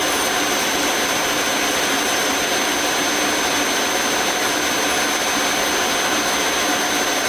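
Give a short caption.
Electric nail drill running steadily with a thin high whine as its bit grinds down thick, fungus-infected toenails.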